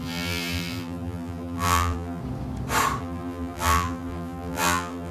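A woman's long hissing inhale through pursed lips, like sipping air through a straw, then four sharp, forceful exhales through the mouth about one a second, each pushed out from the navel: a yogic pranayama breathing exercise.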